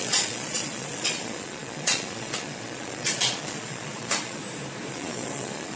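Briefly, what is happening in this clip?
A spatula knocking and scraping against a wok as pasta is stirred in it, a string of irregular sharp clinks over a steady hum.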